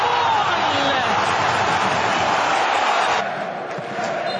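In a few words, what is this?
crowd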